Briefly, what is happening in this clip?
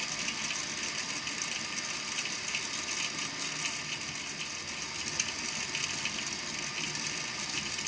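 Small beads in a volcano lamp's water tank faintly tapping and clicking without a break as they are pushed up and fall back onto the tank's base.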